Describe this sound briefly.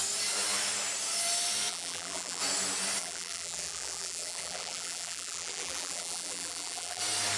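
T-Rex 450 electric RC helicopter with a Scorpion brushless motor flying 3D: a continuous motor whine and rotor-blade noise, its pitch rising and falling over and over through the manoeuvres.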